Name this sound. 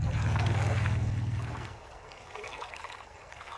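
waves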